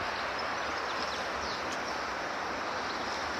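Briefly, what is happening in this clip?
Steady rushing of the river Cher in flood: a constant, even water noise.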